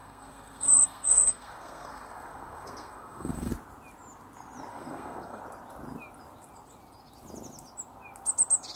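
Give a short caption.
Small songbirds calling: scattered faint, short high chirps throughout.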